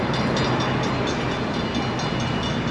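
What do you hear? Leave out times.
Outdoor street ambience.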